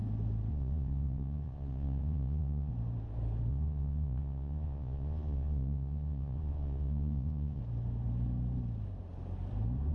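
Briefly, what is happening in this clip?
Bass boat's outboard motor running at low speed.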